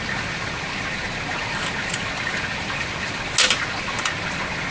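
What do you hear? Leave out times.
Folding metal Firebox stove being handled and assembled.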